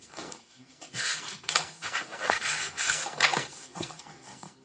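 Pages of a paperback guidebook being leafed through by hand: a run of short swishes, about two a second.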